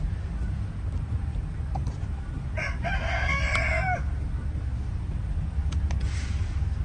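A rooster crowing once, about two and a half seconds in, for about a second and a half, over a steady low rumble.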